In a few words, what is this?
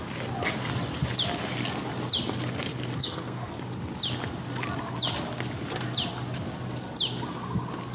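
animal chirp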